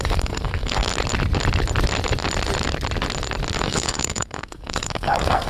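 Bicycle rolling fast over rough asphalt, heard through a microphone mounted on the bike: a dense, crackling rattle of tyre and road noise. It dips briefly about four and a half seconds in.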